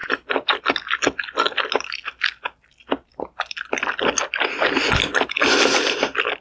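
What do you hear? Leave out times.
Close-up biting and chewing of a whole steamed Korean zucchini, in bursts of clicking mouth noises with short pauses between them.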